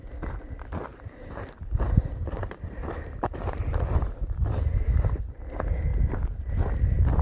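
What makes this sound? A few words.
footsteps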